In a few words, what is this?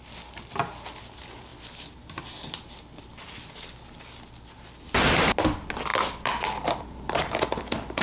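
plastic container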